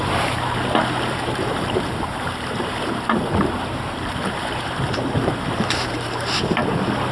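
Mercury outboard motor idling with a steady low hum under wind noise on the microphone. Three sharp knocks come about a second, three and six and a half seconds in.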